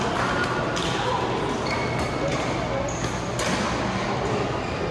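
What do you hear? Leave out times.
Badminton hall sounds: sharp racket-on-shuttlecock hits and short shoe squeaks on the court floor, over a background of people talking in a large echoing hall.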